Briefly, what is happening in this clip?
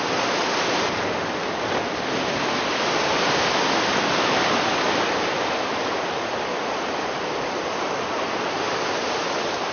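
Artificial surf waves in a wave pool, a steady rush of churning white water that swells and eases slowly.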